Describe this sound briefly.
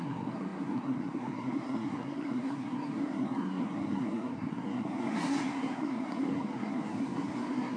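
Claas Lexion 660 combine harvester running steadily while harvesting grain: an even drone of its engine and threshing machinery.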